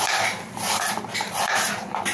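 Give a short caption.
A kitchen knife slicing peeled raw banana into rounds on a plastic cutting board.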